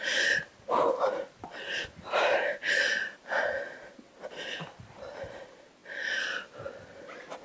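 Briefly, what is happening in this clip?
A woman breathing hard from exertion during butterfly crunches.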